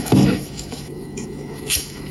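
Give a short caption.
A few knocks and handling sounds on a plastic toolbox early on.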